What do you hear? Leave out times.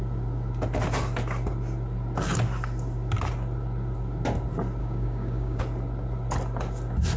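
Hands threading twine through a cardboard board and tying it, heard as scattered light taps and rustles.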